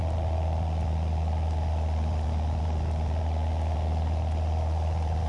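Cessna 172's piston engine and propeller droning steadily in level flight at constant power, with a deep even hum and a hiss of airflow over it.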